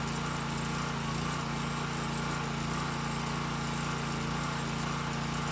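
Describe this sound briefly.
Small gasoline engine of a pressure washer running steadily under the hiss of its high-pressure water jet. The hiss changes in character several times as the spray is pulled on and let off.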